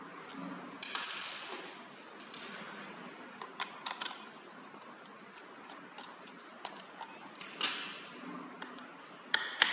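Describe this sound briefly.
A screwdriver backing small screws out of a plastic solar light battery box: scattered light clicks and scrapes, with small metal screws clinking down onto a table.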